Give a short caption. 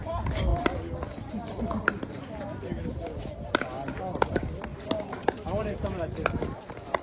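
Pickleball rally: sharp pops of paddles striking a hard plastic pickleball at irregular intervals, over a steady background of people's voices.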